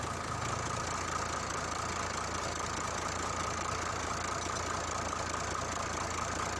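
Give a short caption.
Mitsubishi Fuso truck's diesel engine idling steadily while its injector nozzles are checked one at a time. The mechanic suspects a faulty nozzle behind white exhaust smoke.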